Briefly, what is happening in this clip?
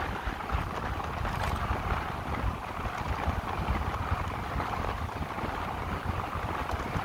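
Steady wind rush over the microphone and tyre-on-road rumble from an electric motorcycle riding along a street, with no engine note.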